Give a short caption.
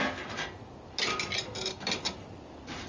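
Metal tongs clinking and scraping against a Char-Griller Gravity 980's steel cooking grates and perforated side shelf as biscuits are lifted and flipped, in irregular clicks and clusters of clinks.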